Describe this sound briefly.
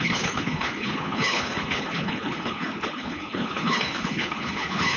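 KRL Commuter Line electric multiple-unit train running past on the nearby track, wheels clicking over rail joints, some clicks in pairs.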